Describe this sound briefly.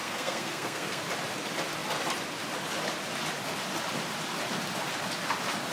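Torrential rain pouring down in a thunderstorm, a loud, dense, steady hiss of water hitting surfaces.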